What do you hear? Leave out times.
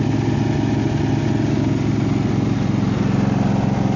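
Small engine running steadily at a constant speed, powering a portable gold sample mill.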